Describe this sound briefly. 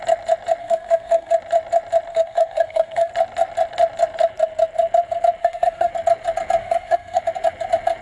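A small engine running steadily, heard through the water as an even, rapidly pulsing hum.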